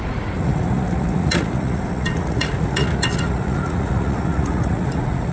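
A few light metal clinks, like utensils knocking against cookware, about one and a half to three seconds in, over a steady low hum.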